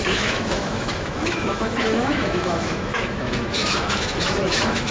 via Spagliardi, Parabiago, Posta
posta (settembre 2007)